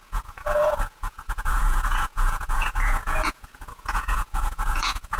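Paper-money dollar bill rustling and crinkling as it is folded and creased by hand, in irregular scratchy bursts with a few sharp clicks, after a brief silence at the start.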